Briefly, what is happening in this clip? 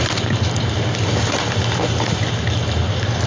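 Young German Shepherd puppies shifting about on newspaper and at their food dish: soft rustling with a few sharp crinkles.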